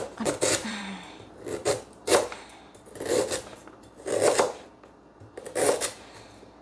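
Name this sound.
knife chopping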